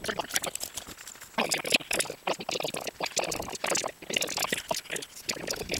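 Irregular crunching and rustling of footsteps and movement over debris and brush, a dense run of crackles and scuffs.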